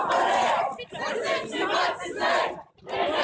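A crowd of protesters shouting together, many loud voices overlapping. The sound cuts out sharply for an instant about two and a half seconds in.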